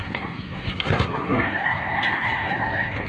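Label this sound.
rooster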